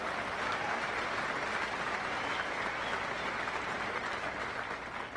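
Audience applauding steadily, dying away at the very end.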